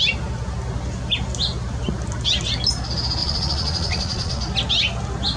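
Male house finch singing: a run of short, quick chirping notes with a rapid trill lasting about two seconds midway, over a steady low hum.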